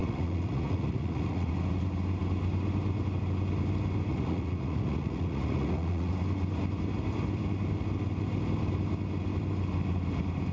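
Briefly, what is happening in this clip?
Dirt modified race car's V8 engine, heard from inside the cockpit while racing, running loud at a fairly steady pitch with little rise and fall.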